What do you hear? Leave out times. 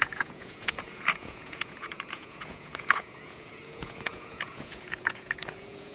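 Wooden hive frames and a metal hive tool knocking and clicking against a wooden beehive box, many sharp irregular clicks, with honey bees buzzing faintly.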